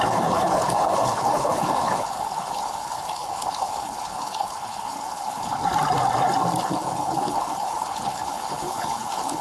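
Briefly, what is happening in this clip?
Underwater breathing of a scuba diver through a regulator.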